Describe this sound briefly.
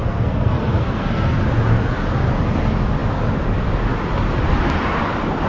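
Outdoor roadside ambience: a steady low rumble of road traffic with a noisy hiss, starting abruptly after a brief silence.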